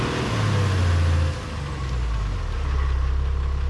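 4x4 off-road vehicle's engine under throttle for about two seconds, then easing off and settling to a steady idle.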